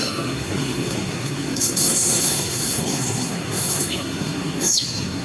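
Baby long-tailed macaque screaming in short, shrill cries that fall in pitch, several times, the loudest about four and a half seconds in.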